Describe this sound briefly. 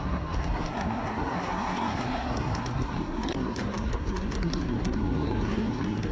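Wind rushing over the microphone of a camera on a bicycle coasting fast downhill, mixed with the road noise of the ride.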